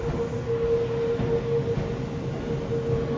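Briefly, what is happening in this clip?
Electric train pulling away.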